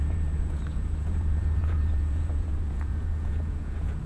UAM Campus UAM Morasko - buzz around the campus
(binaural)
soundwalk around the campus of the UAM. the area is packed with various power generators and transformers. it's impossible to find a place around the campus where one doesn't hear the electric buzz of machinery and power circuits. a raft from one mass of drone into another. around 3:30 i'm walking by a bunch of trees. the rustle of leaves pierces through the electric rumble.